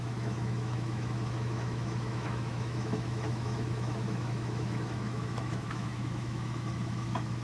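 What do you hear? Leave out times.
1966 Philco Flex-A-Wash hula-action washing machine running its wash cycle: a steady motor hum with water and towels sloshing in the tub, and a few faint clicks now and then.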